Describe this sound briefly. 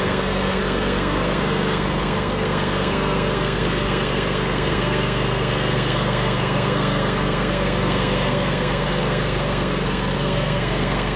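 Ride-on lawn mower engine running steadily.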